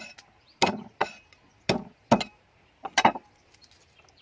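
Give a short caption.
Cleaver chopping pineapple and garlic on a round wooden chopping block.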